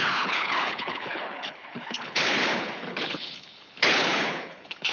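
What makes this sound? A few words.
gunshot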